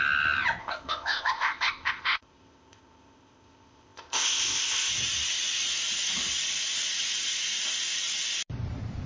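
Electric pressure rice cooker venting steam: a loud, steady hiss that starts about halfway through and cuts off suddenly some four seconds later. Before it comes a quick run of pulsing voice sounds, then a short quiet gap.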